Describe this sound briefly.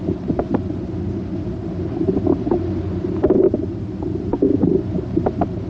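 Bowel sounds heard through a stethoscope's diaphragm pressed on the abdomen: irregular gurgles and clicks in several clusters over a low steady hum.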